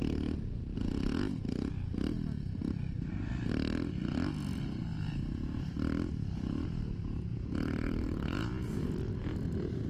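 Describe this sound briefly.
Several motocross bikes running and revving as they ride the track.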